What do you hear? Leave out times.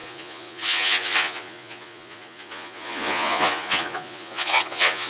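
Handling noises at an oven: irregular clicks, clatters and scraping as a baking tray holding a TV circuit board is taken out of the oven and set on the stovetop.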